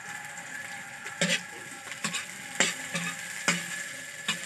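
Chopped onions sizzling in hot oil in a metal wok while a utensil stirs them, with several scrapes against the pan.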